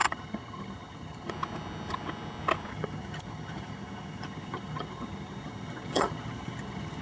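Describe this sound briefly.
Sharp metallic clinks and knocks of an adjustable wrench against the nut and threaded rod of a crankshaft installer tool, scattered singly.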